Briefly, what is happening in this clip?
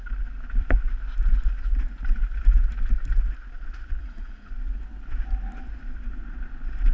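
Wind buffeting a helmet-mounted camera's microphone during a fast mountain-bike descent on a dirt trail, with a steady rumble from the rough ground. Several sharp knocks from the bike and camera jolting over bumps.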